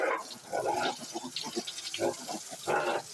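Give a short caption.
A litter of piglets squealing and grunting in short, repeated calls as they jostle around a feed trough.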